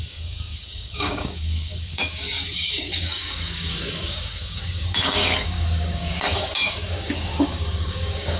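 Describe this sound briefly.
Mawa dough balls deep-frying in oil with a steady sizzle.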